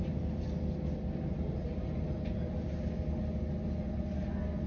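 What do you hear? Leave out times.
SMRT C151 train's traction motors whining as it brakes into a station.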